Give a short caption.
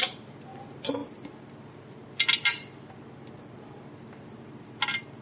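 Metal parts and a screwdriver clinking and clicking against a chart recorder's metal case, in a few short clusters.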